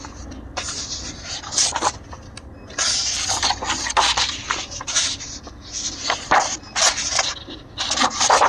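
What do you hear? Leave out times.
Pages of a tan-paper sketchbook being turned and smoothed by hand: about five papery rustles and swishes, with light ticks of paper and fingers between them.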